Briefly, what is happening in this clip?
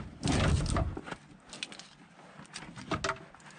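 Irregular clunks, rattles and scrapes of snowplow control cables and their hardware being pulled and worked loose through a pickup's cab floor, with several sharp knocks among quieter handling noise.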